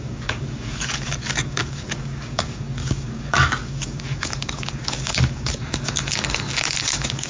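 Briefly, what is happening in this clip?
Foil trading-card pack wrapper being torn open and crinkled by hand: a few light handling clicks.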